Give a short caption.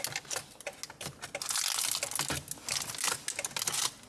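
Hands handling and pressing the plastic dash trim of a Toyota Camry into place.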